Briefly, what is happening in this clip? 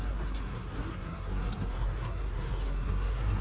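Truck running over a rough, partly off-road single-lane track: a steady low engine and road rumble with scattered light clicks and rattles.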